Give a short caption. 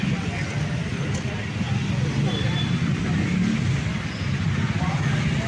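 Steady street traffic: a continuous low rumble of passing cars and motorbikes.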